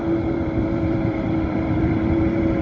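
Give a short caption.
Krone Big X 630 self-propelled forage harvester chopping grass, with a Fendt Vario tractor and loader wagon running alongside.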